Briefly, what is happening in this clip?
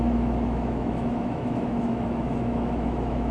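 Steady cabin hum inside an N700A Shinkansen car standing at the platform: an even drone with a constant mid-low tone and a low rumble underneath.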